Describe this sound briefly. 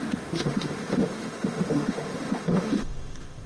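Scattered knocks and clicks of fishing gear being handled on a boat deck over a low hum.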